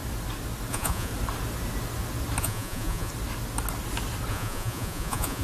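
Computer mouse and keyboard clicks, about five spaced a second or so apart, over a low steady hum.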